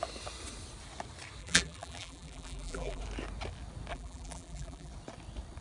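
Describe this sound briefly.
Scattered sharp clicks and knocks, about a dozen spread out, from a card-break briefcase and the box inside it being handled and opened.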